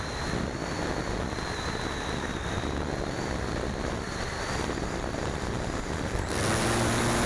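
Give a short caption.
Airflow rushing over the onboard keyfob camera of an unpowered ST Fox radio-controlled glider in flight, a steady wind noise with a faint, wavering high whistle.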